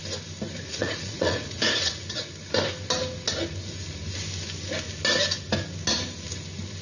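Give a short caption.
Long-handled metal spatula scraping and knocking against a stainless steel wok in quick, irregular strokes, over a steady sizzle of chopped shallots and garlic frying in hot oil.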